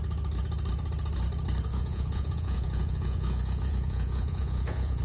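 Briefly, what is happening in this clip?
Tractor engine running, heard at its vertical exhaust stack with a hinged rain cap.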